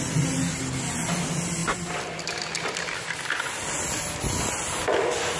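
Aerosol spray can hissing as it coats the bare steel of a truck bonnet panel, with two sharp knocks, one about one and a half seconds in and a louder one about four and a half seconds in.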